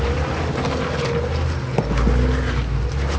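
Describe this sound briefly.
Jeep Wrangler engine running at low trail speed while crawling over rock, with a few sharp knocks and clunks.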